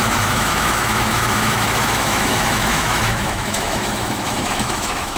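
Diesel dump truck engine running steadily at low revs as the truck manoeuvres, with a low hum and a hiss on top that eases off about three seconds in.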